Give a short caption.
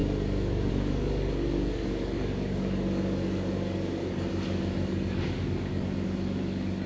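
2018 Chevrolet Camaro engine idling steadily.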